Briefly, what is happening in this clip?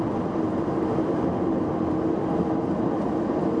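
Twin turboprop engines of a King Air 200 heard from inside the cockpit, running at low power during the rollout and taxi after landing: a steady drone with one strong steady hum.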